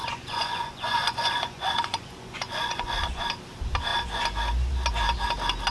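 A TorqStorm centrifugal supercharger's internal gear drive clicking and ringing in short bursts as its pulley is turned by hand, about one or two bursts a second, while the old oil drains out. A low rumble comes in during the second half.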